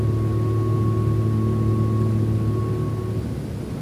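A low held tone with overtones, steady and then fading out about three and a half seconds in, leaving a faint hiss.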